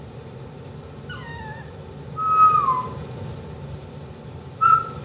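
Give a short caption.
Puppy whining: three short high-pitched whimpers.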